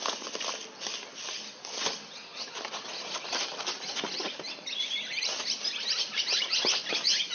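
Baking soda poured from its box through a rolled paper funnel: a faint rustling patter of powder and paper with scattered small clicks. From about four and a half seconds in, quick high chirping joins it.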